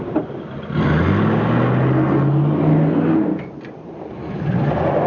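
Mouth-made airplane engine noise for a toy Lego plane's takeoff: a drone that rises in pitch and holds for a couple of seconds, dips, then a rushing whoosh swells near the end.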